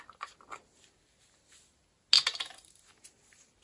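A small plastic pot of white gel paint handled and opened: a few light clicks, then a sharper click and rattle a little over two seconds in.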